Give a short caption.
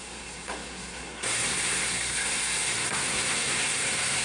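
Hamburger patty sizzling on a George Foreman contact grill.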